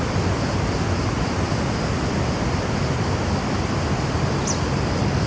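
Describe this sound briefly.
Steady wind noise buffeting the microphone, an even rushing with a strong low rumble and no distinct events.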